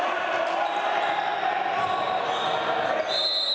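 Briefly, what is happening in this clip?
A handball bouncing on the hardwood floor of a sports hall as players dribble during play, with voices echoing through the hall.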